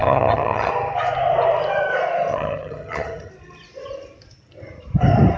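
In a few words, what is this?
dog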